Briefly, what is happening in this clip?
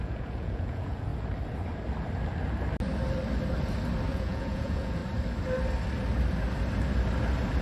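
Street traffic rumble.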